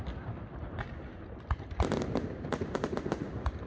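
Aerial firework shells bursting overhead: a continuous rumble of bursts with sharp bangs, a few at first and then a rapid run of them from about halfway through.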